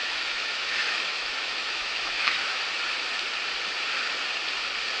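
Shallow river riffle rushing steadily over rocks, with a faint click about two and a half seconds in.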